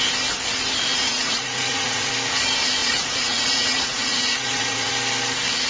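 Belt grinder running, with a forged steel dagger blank pressed against the moving belt: a steady grinding hiss over the motor's hum as the blade's bevels are ground down.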